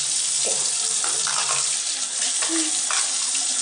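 Tap water running steadily into a bathroom sink, an even rushing hiss.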